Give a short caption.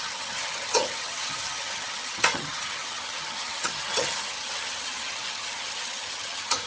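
Bell pepper strips and sliced onions sizzling in a frying pan with a steady hiss, while a metal spoon stirs them and now and then knocks against the pan with a sharp clack.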